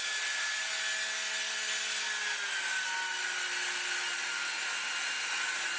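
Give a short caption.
Crankshaft belt polisher with a 400-grit belt and white rouge running against the rear main seal surface of a Willys 134 crankshaft as it turns in a Storm Vulcan 15A crankshaft grinder: a steady machine whine over a rubbing hiss.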